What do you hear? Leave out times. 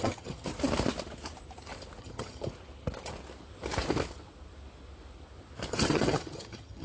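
Live fish flapping and water sloshing in a wet weigh sling hanging from the scales.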